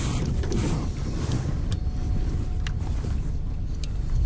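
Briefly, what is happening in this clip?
Wind buffeting the microphone over the steady running of a fishing boat's motor while trolling.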